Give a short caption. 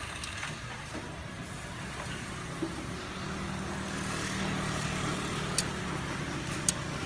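A steady low engine-like hum under the hiss of pork slices sizzling on a charcoal grill.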